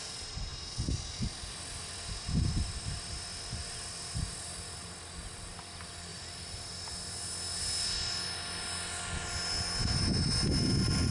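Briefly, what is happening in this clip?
Radio-controlled model helicopter in flight: a steady high whine from its motor and rotor, gliding slowly in pitch as it passes back and forth.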